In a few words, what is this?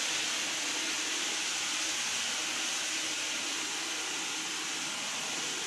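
hiss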